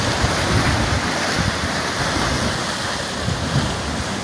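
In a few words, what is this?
ocean surf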